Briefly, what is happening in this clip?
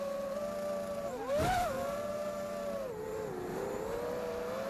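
FPV quadcopter's electric motors and propellers whining, heard from the camera on board, the pitch rising and falling constantly with the throttle.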